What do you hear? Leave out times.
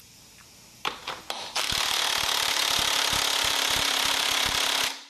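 A few clicks and knocks as a cordless impact wrench is set on the crank pulley bolt.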